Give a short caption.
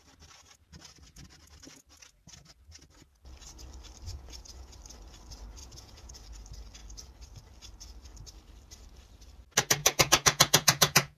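Roulomat Senior 60 coin-counting machine being worked.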